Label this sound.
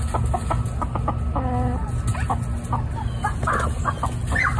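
chicken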